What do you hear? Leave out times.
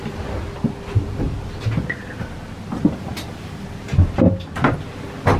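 Irregular knocks and thumps of handling and movement in a small wood-fitted boat cabin.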